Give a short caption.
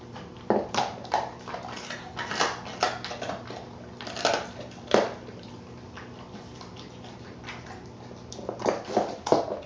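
Dog chewing and crunching a duck neck treat: irregular runs of sharp crunches with short pauses between them.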